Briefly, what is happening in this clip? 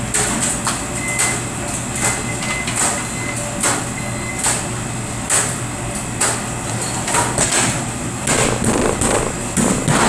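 Scattered short clicks and taps from handling cake-decorating tools and the turntable, over a steady electrical hum.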